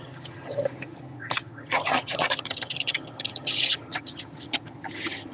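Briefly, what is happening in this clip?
A glossy trading card being handled: faint, irregular scraping and rustling with small clicks as it is turned and slid against a plastic holder, over a faint steady hum.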